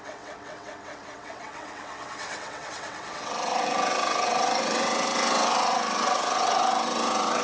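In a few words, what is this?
milling machine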